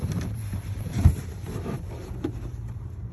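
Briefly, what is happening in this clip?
A styrofoam packing lid being worked loose from a cardboard box and lifted off.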